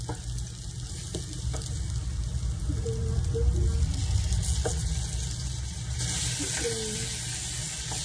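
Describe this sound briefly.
Chopped garlic and onion sizzling steadily in hot oil in a frying pan as they are sautéed, with light clicks of a wooden spoon against the pan.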